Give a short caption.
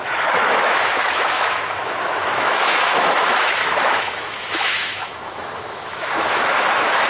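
Ocean surf: waves breaking and washing in.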